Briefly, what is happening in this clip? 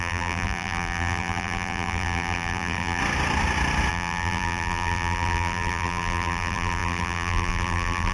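Go-kart engine heard from on board.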